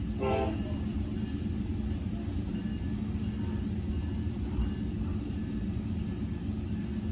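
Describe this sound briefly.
Steady rumble and hum of a Tri-Rail commuter train in motion, heard from inside a passenger coach.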